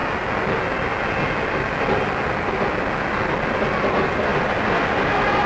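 Large convention-hall crowd cheering as one steady, dense din.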